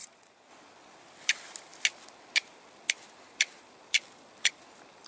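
C-shaped fire steel struck against a flint in a steady series of short, sharp strikes, about two a second, to throw sparks onto tinder. The last strike is fainter.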